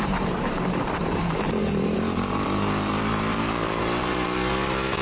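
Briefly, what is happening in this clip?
Motorcycle engine under way, with rushing wind.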